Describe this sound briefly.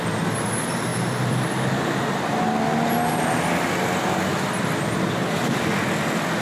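Dense rush-hour city road traffic: a steady wash of engines and tyres.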